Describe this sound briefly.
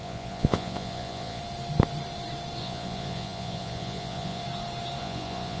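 Steady rushing noise of heavy rain heard from indoors behind window glass, with a constant steady hum under it and scattered sharp ticks now and then.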